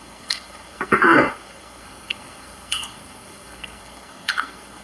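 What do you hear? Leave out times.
Mouth sounds of a person tasting sauce off a spoon: a few short wet clicks and lip smacks.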